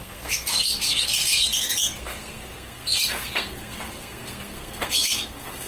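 Small birds chirping in short bursts, four or five times, over a faint steady low hum.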